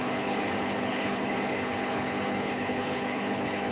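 Steady low electrical hum with a faint hiss underneath; no other distinct sound.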